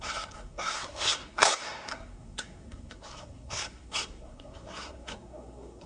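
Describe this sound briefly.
A series of sharp metallic clicks and clacks.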